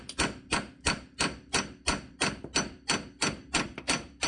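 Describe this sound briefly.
Hammer blows on steel at a seized, tapered lower strut mount, trying to drive it off its stud: three separate ringing strikes.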